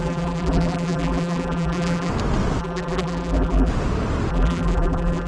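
Steady outdoor ambience of a busy city street market: a low rumble and hiss, with a few faint clicks.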